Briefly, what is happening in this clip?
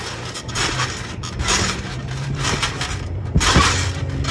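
Someone bouncing on a trampoline.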